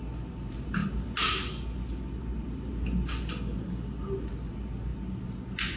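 Clips on a pop-up backdrop frame being unclipped: a few sharp clicks, the loudest about one and a half seconds in and another loud one near the end, over a low steady hum.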